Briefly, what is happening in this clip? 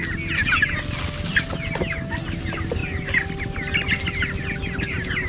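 A flock of young chickens clucking and cheeping as they feed on scattered rice.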